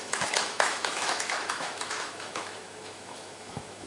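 Scattered audience applause, a thin patter of claps that dies away about two and a half seconds in.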